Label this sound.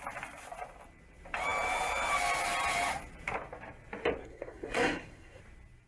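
toilet seat motor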